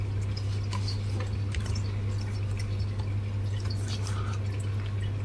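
A few faint, scattered clicks of laptop keys being pressed over a steady low hum.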